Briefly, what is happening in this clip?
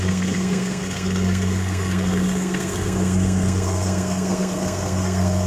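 Rice combine harvester running while it cuts and threshes the crop. The engine drones steadily.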